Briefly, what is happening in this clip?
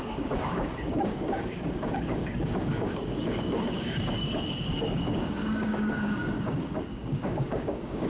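Passenger trains moving over the station tracks: steady rumble and clickety-clack of wheels over rail joints and points.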